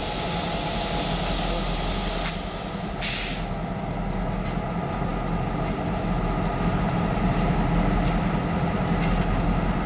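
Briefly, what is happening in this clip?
EMD GP38-2 diesel-electric locomotives running close by.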